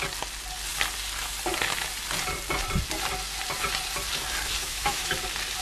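Browned beef mince with just-added diced onion, bell peppers and chili sizzling in a hot frying pan, a steady sizzle, while a wooden spoon stirs and scrapes through it with scattered scrapes and knocks against the pan.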